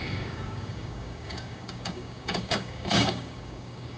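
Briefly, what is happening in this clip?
Scattered sharp mechanical clicks and knocks of hi-fi controls being handled.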